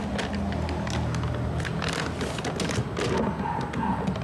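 Freezer paper crinkling and crackling in irregular sharp clicks as it is peeled by hand off a log of cold process soap.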